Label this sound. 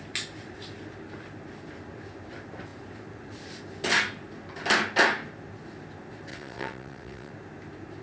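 knocking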